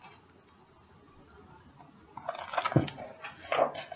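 Picture-book pages rustling and flapping as the book is handled and a page turned, starting about halfway in after a near-silent pause, with a sharp paper snap about three seconds in.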